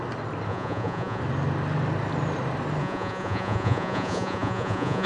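Steady city street ambience: a low, even hum of road traffic.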